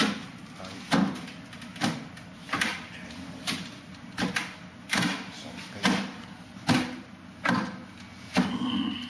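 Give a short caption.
Wing Chun wooden dummy struck over and over by the practitioner's forearms and hands against its wooden arms and trunk.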